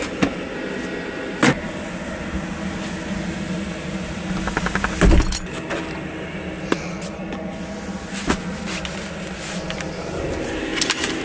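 Handling noise: a few scattered clicks and knocks as an electric blanket's cords are gathered up, the loudest a thump about halfway through, over a steady low hum.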